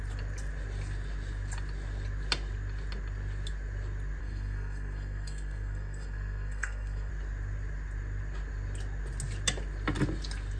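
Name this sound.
cutlery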